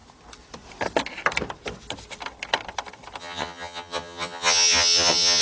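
Rapid, irregular clicking from the 3.9 L V6's starter circuit as the key is turned, with no cranking: the click-no-crank no-start that the mechanic traces to a bad ground wire. Near the end a loud steady electrical buzz sets in.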